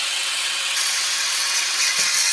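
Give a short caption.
Corded angle grinder with a cutting disc slicing through a sheet-steel replacement floor pan along a scribed line: the motor's whine and the disc's screech run on continuously, the pitch sagging and recovering as the cut loads the disc.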